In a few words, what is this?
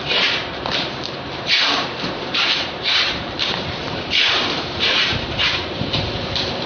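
plastic wrap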